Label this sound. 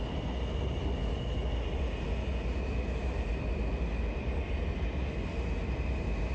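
subway train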